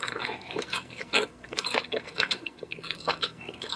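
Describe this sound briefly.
Close-miked chewing and biting of sauce-drenched seafood, full of fast wet mouth clicks and lip smacks.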